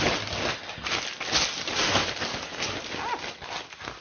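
Plastic packaging rustling and crinkling as it is handled and opened, in quick irregular bursts, with a brief short squeak about three seconds in.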